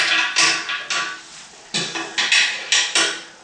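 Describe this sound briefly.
Allen wrench clinking against the steel post bracket as its screws are tightened.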